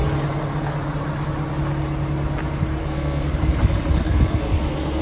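A crane's engine idling steadily while logs are hooked for lifting.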